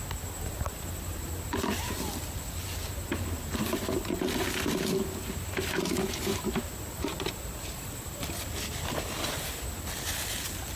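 Close handling noise: scattered rustles, small clicks and light knocks as hands work fishing line and reach into a plastic bucket, busiest between about four and seven seconds in.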